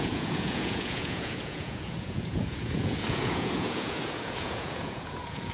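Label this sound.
ocean waves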